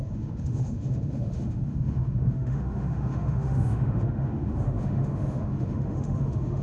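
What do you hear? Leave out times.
Engine and road noise heard inside the cabin of a Nissan Navara Calibre-X pickup on the move.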